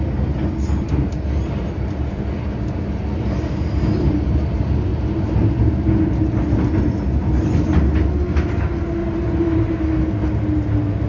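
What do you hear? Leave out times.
Inside a moving MTR M-Train (Metro-Cammell electric multiple unit): steady rumble of wheels on rail and running gear.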